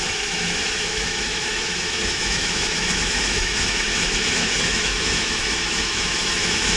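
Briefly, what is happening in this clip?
Rental kart's engine running at race speed, heard through a camera mounted on the kart, as a constant rattling mechanical buzz with the engine note rising and falling a little.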